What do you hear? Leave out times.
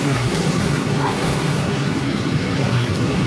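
Steady low rumble of distant road traffic.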